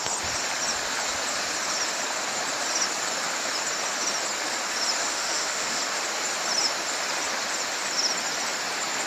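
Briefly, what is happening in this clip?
Insects calling in hillside scrub.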